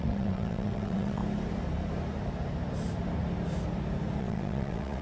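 A steady low mechanical hum over a low rumble, its tone weakening about one and a half seconds in, with two faint soft hisses near the middle.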